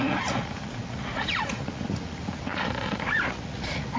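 A domestic cat calling three times: a short meow at the start, a quick falling chirp about one and a half seconds in, and another meow near the end.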